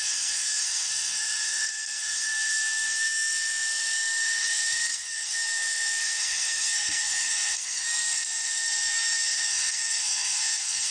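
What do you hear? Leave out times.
Karsten Gintschel "Tornado" model steam turbine running at speed: a steady high-pitched whine over a constant hiss of steam.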